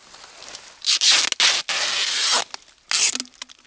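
Adhesive tape ripping off its roll as it is wound around a birch trunk: one long pull of about a second and a half, then a short one near the end.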